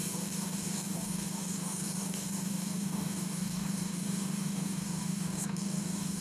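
Boat motor idling steadily: an even, unbroken low hum.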